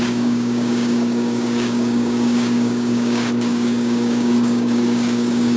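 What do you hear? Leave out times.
Paint spray booth running: a steady mechanical hum from the booth fans under an even hiss of air from the compressed-air spray gun as a car bumper is sprayed.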